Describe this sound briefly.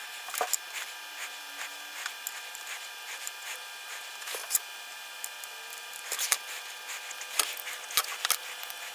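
Small clicks, taps and rustles of hands working a stranded mains wire and a small screw-on banana plug, with hand tools picked up and put down.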